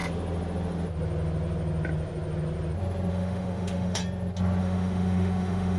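Light clinks of steel kitchenware, a plate lifted from a steel dish rack and a serving spoon against a steel pot, over a steady low hum. The sharpest clink comes about three and a half seconds in.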